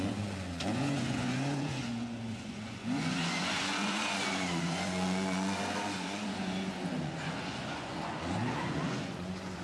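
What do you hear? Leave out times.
Historic rally cars going through one after another at full throttle, engines revving high and dropping back through gear changes, with tyres squealing at times in the corners.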